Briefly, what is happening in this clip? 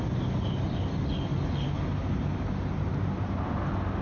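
Steady low hum of a running engine. Faint short high chirps of small birds come a few times.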